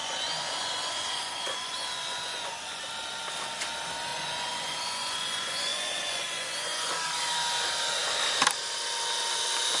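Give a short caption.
F645 RC helicopter's electric motor and rotor whining steadily and growing slowly louder.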